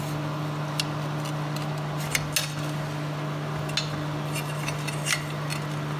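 Adjustable wrench clinking against a seized, heated bolt head on the steel auger knife as it is worked to break loose: sharp metallic clinks every second or so. A steady low machine hum runs underneath.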